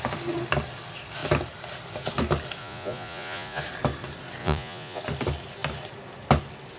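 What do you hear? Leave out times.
Marinated chicken pieces sizzling in a metal pressure cooker pot as they are stirred with a wooden spatula, which scrapes and knocks against the pot.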